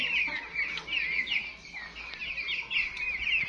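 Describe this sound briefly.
A flock of young silkie chickens peeping and chirping together: a dense, continuous chorus of many short, high calls overlapping.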